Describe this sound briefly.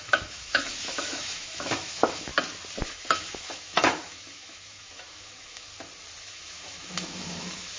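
Wooden spatula scraping and knocking against a metal pan while sliced onions, tomatoes and green chillies are stirred, over a faint sizzle of frying.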